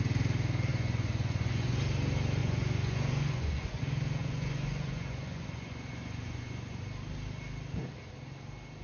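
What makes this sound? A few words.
motorcycle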